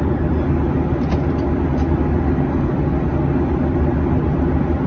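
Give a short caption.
Steady cabin drone inside a Boeing 737-800 in flight: the low hum of its CFM56-7B turbofan engines mixed with airflow rush over the fuselage, unchanging throughout.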